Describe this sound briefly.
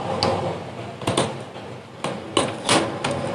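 Computer keyboard keys and mouse buttons clicking faintly as numbers are typed into a dialog box. There are about half a dozen separate sharp clicks.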